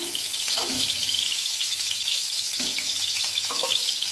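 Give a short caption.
Onion pieces sizzling in hot mustard oil in a kadhai. A spatula scrapes against the pan a few times as the onions are lifted out.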